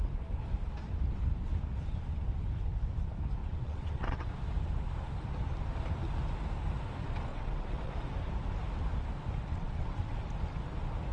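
Wind buffeting the microphone: a steady low rumble with no pitch to it, and one faint knock about three and a half seconds in.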